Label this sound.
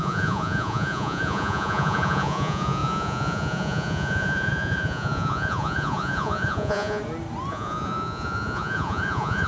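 siren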